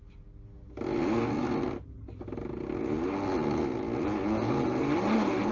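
Small electric motor of a modified toy washing machine. A faint steady hum gives way, about a second in, to a sudden loud motor whine. This cuts out briefly, then starts again and builds up as the drum spins faster, its pitch wavering up and down in a regular cycle.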